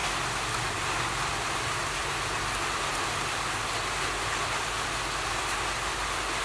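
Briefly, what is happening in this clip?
Steady hiss with a low hum underneath, unchanging throughout.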